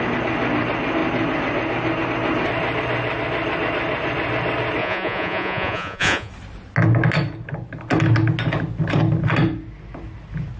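Metal lathe running as a twist drill bores into an aluminium workpiece, a steady mechanical noise with a low hum. About six seconds in it stops, and a run of sharp metallic clacks and knocks follows as a tool holder is handled and clamped on the quick-change toolpost.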